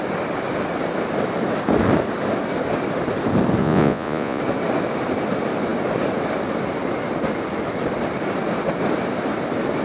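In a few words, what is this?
wind noise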